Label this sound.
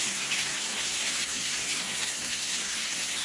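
rain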